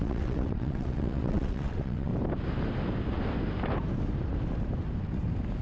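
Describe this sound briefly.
Wind buffeting the microphone of a camera riding along on a mountain bike: a steady low rumble, with a few brief knocks.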